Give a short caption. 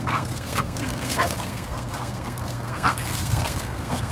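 Pit bulls chasing a flirt-pole lure, giving short excited whines and yips, with many short clicks and scuffs scattered throughout.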